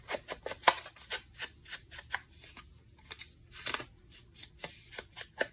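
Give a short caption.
Ink blending tool's foam pad being rubbed and dabbed over the edges of a paper pocket.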